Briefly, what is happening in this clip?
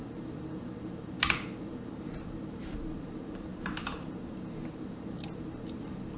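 Computer keyboard keys and mouse buttons clicking, about nine separate clicks spread out.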